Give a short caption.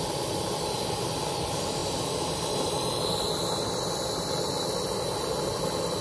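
Steam hissing steadily from an Aster BR 96 live-steam Gauge 1 model locomotive, with a thin high whistle running through the hiss.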